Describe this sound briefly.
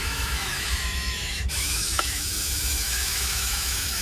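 Electric motors and gearboxes of a Huina 1593 RC excavator whining as the boom, arm and bucket dig and swing. The pitch rises and falls, and the whine stops and starts again as each movement begins and ends.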